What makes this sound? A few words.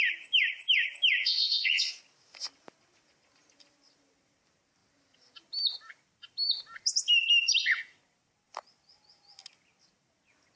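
songbird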